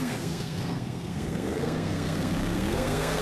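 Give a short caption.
Race car engines accelerating hard at full throttle, the pitch climbing and dropping back at each gear shift, over several separate runs.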